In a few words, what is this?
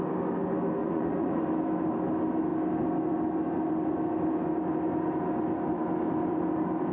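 outboard motor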